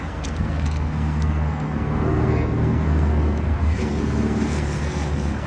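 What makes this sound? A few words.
vehicle engine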